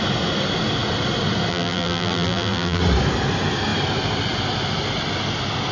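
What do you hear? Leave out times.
CNC router cutting sheet stock: the 12 hp HSK spindle running under load with dust extraction drawing air, a steady mechanical noise with a faint high whine.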